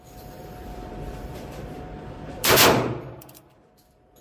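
A single shot from a Heritage Barkeep single-action revolver, about two and a half seconds in, ringing out briefly in an indoor range booth over a faint steady hum.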